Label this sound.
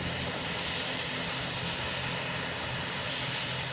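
turboprop aircraft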